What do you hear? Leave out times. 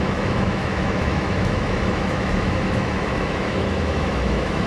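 Honda CRF Rally's single-cylinder engine running steadily while riding along, under an even rush of wind and road noise.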